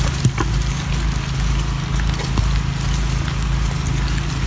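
Macaques handling and eating bananas on a stone path: scattered small clicks and rustles over a steady low rumble, with one sharp knock about half a second in.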